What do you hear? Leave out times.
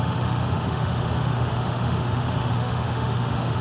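Steady low hum and rushing air of a laminar flow cabinet's blower, with a few faint crinkles and clicks as a Petri dish is wrapped with sealing film.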